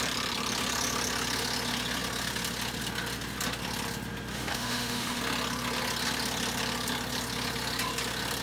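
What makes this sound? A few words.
wood chipper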